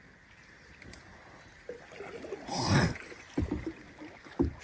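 River water splashing and sloshing around a wading spearfisherman: a short rush of splashing about three seconds in, then a few low thuds of water. Near the end a louder hiss with a high, slowly falling whistle begins.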